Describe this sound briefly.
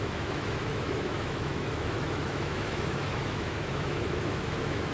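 Continuous rushing of floodwater, an even noise like surf that holds the same level throughout.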